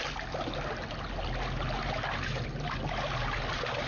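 Pool water splashing and sloshing as a person wades quickly across a swimming pool. The splashing is loudest in one big splash at the very start.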